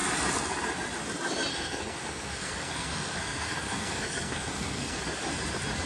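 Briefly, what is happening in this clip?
Empty coal train's steel hopper cars rolling past close by: a continuous rumble of wheels on rail that swells and eases as the cars go by.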